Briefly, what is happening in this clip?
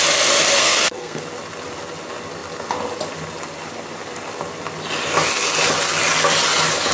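Cooker-cooked beef and its gravy poured into a pan of hot fried masala, sizzling loudly.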